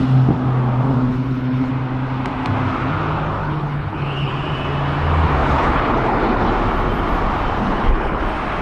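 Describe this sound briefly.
Car engines passing at speed.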